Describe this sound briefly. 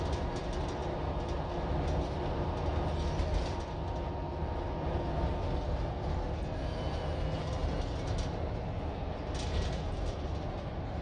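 Scania N94UD OmniDekka double-decker bus under way, heard from the upper deck: a steady low diesel drone with road noise, a faint whine that drifts slowly in pitch, and a few short rattles from the body and fittings.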